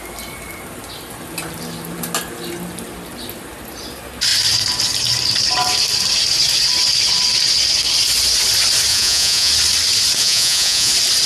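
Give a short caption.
Chopped aromatics frying in oil in a wok, with a spatula clicking and scraping against the pan.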